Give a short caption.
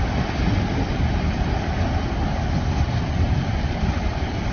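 Sea waves washing against breakwater rocks, a steady low rushing with no separate crashes standing out.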